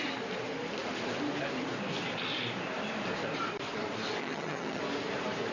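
Steady, loud room ambience: a continuous rumble and hiss with indistinct voices from several people in the room.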